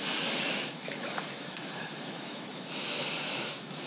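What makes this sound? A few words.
breathing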